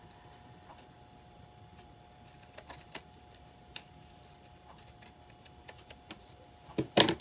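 Scissors snipping through painted fabric in a series of scattered light clicks, with the loudest few snips close together near the end.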